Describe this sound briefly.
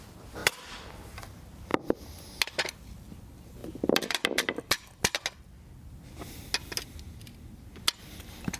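A sledgehammer tapping a timber driving block set in a steel metpost fence spike.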